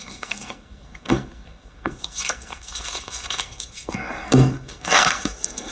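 Pokémon trading cards being handled: faint rustling and sliding of cards with a few short taps, the clearest about a second in and again near the end.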